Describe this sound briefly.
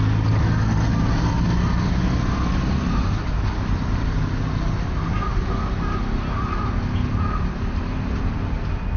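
Road traffic on the adjacent street.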